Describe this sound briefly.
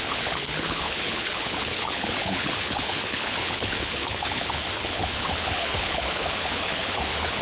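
Steady heavy rain on the rainforest canopy, with horses' hooves clopping as they walk on a wet, muddy dirt trail and many scattered sharp taps of drops and hooves.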